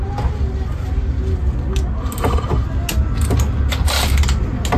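Light, irregular metallic clicks and clinks of a ratchet, extension and spark plug socket being worked while a spark plug is run down, with a louder clink about four seconds in.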